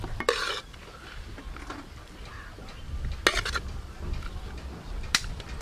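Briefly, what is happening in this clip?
Metal spoon scooping fried duck eggs out of a steel wok into a stainless steel tray.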